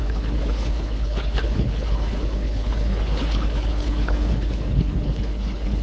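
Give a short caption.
Passenger catamaran's engines running steadily at low power as the vessel pulls away from the quay: a deep, continuous rumble with a steady hum.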